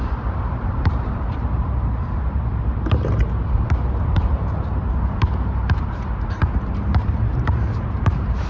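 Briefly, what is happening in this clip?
A basketball bouncing on an asphalt court as a player dribbles.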